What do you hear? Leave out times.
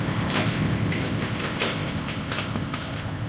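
Steady low drone of a running motor, with scattered light crackles on top.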